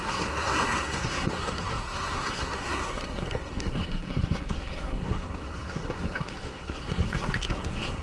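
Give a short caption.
Wind on the microphone and waves washing over the rocks at the shore, over a steady low hum.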